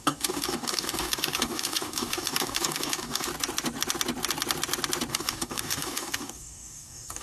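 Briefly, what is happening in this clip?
A 1964 Hermes Ambassador manual office typewriter being typed on: fast runs of key and typebar strikes clacking against the platen, broken by several short pauses.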